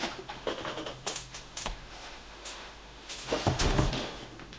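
A man dropping off a metal-framed chair onto a carpeted hollow floor: small clicks and knocks at first, then a heavy thud of the body landing about three and a half seconds in.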